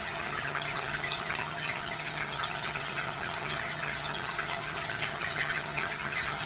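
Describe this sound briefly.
Aquarium pump running with a steady hum, with water bubbling and trickling in small crackles over it.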